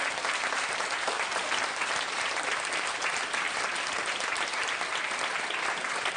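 An audience applauding, with dense, steady clapping.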